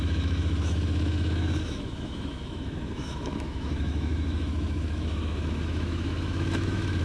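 Honda NC750X parallel-twin engine running at low revs while riding, easing off about one and a half seconds in and picking back up from about three and a half seconds in.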